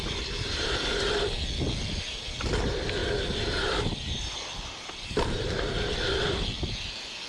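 Wind buffeting a body-mounted action camera's microphone and BMX tyres rolling over packed dirt as the bike rides through a line of dirt jumps. The rumble drops out briefly twice, as the bike leaves the ground over the jumps.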